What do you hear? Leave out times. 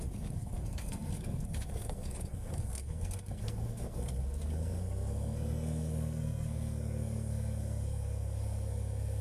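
Small propeller plane's engine running as the plane rolls along a bumpy dirt airstrip, heard as a rough, jittery rumble.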